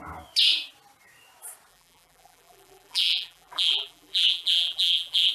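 Kutilang sutra bulbul calling: one sharp high note about half a second in, then a quick run of six loud, sharp chirps starting about two and a half seconds in. A soft low thump comes near the start.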